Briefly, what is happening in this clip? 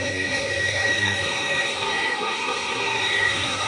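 Kirby G4 upright vacuum with its 10-blade aluminum fan running steadily, with a high whine over a rushing hiss as it is pushed over carpet.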